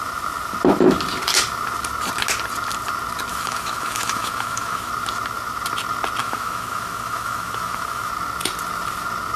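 A ceramic bowl set down on a wooden floor, two knocks about a second in, then sharp clicks and the small crinkling and ticking of a plastic sauce packet being picked at and torn open by hand. A faint steady high whine sits underneath.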